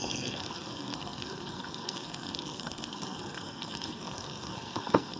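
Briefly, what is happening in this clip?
Water from a hose spraying and splashing down onto the boat and the marina water in a steady hiss, with a few short sharp knocks.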